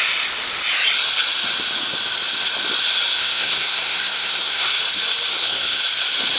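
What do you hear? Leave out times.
Oxy-fuel torch flame hissing steadily while it heats a seized hoist cylinder rod fitting, to expand the fitting and free the rod.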